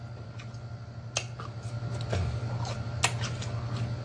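Close-miked eating of fried chicken wings: quiet chewing and mouth noises with three sharp clicks spread through the few seconds, over a steady low hum.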